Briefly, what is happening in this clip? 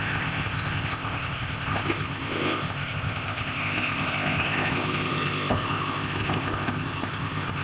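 Honda CB750's inline-four engine running as the motorcycle rides at low speed.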